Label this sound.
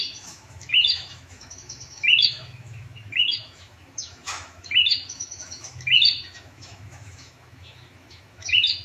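prenjak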